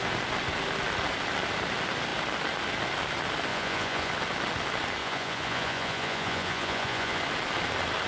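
Steady rain falling on plastic tarpaulins, an even, unbroken hiss at a constant level.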